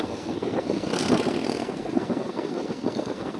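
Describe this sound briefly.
Wind buffeting the microphone: a steady, uneven rumbling rush with no clear engine tone.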